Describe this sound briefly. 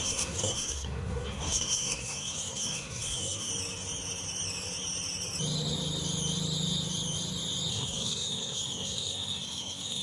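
A cutting tool squealing as it cuts into a Teflon (PTFE) workpiece.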